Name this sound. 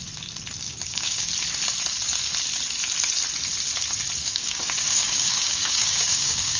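frying food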